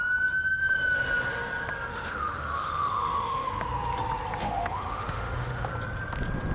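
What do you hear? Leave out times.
Emergency vehicle siren.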